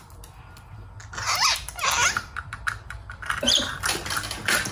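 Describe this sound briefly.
Budgerigar chattering and warbling in short high chirps, with runs of rapid clicks, while it pecks at a small plastic figure.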